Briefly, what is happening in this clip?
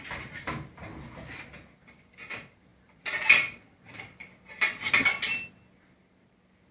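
Metal chimney-flue fittings and cleaning rods clinking, knocking and scraping as they are handled at a stainless pipe's cleanout port.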